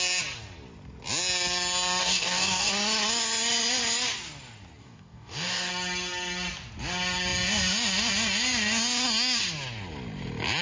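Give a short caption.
Taylor 35cc case-reed two-stroke engine in a Rocat Hybrid large-scale RC car, revving hard and falling back again and again as the throttle is worked during driving. Its pitch climbs in quick sweeps.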